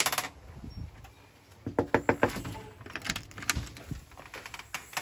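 Storm door's metal lever handle and latch clicking open, then a series of knocks and clatter as the door is pulled open and shut behind someone coming in.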